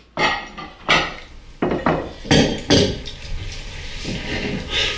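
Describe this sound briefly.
Dishes and cutlery clinking at a dinner table as food is served from a glass bowl onto plates.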